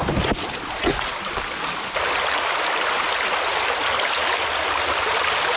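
A few knocks and scuffs in the first second or so, then, from about two seconds in, the steady rushing of a creek.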